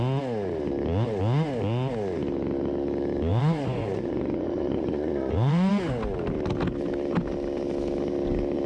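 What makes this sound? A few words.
chainsaw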